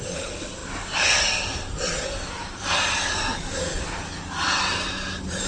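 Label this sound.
breathing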